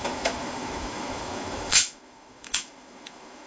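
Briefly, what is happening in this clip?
The lockwork of an HWS Type 26 model revolver, side plate off, worked double-action.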